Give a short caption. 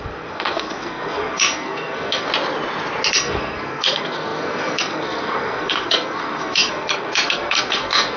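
T-bar hex tool working the generator cover bolts on a Suzuki SV1000 engine: a string of sharp, irregular metal clicks and ticks as the tool seats in the bolt heads and the bolts crack loose.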